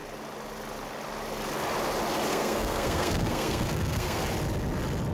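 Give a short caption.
Medical helicopter flying low overhead.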